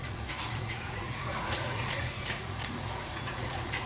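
Steel kitchen knife cutting through a ripe mango on a wooden cutting board, the blade striking the board in a string of short, sharp, irregular clicks.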